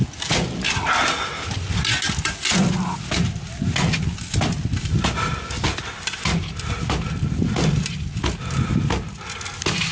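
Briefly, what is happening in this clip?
Steel shovel digging in rocky, gravelly soil: repeated crunching scoops and scrapes at irregular intervals.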